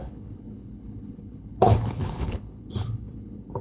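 Cookware being handled on a stone kitchen counter: a sharp knock about two seconds in, a softer knock a second later, then a few light clicks near the end as a stainless steel pot is set down.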